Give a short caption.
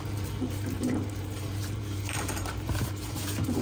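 Gloved hands rubbing wet marinade into raw fish pieces in a tray: soft, wet handling noises and a few light knocks over a steady low hum.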